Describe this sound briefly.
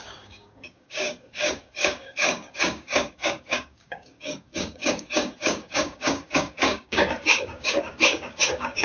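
Hand rasp strokes on hardwood: a few scattered scrapes.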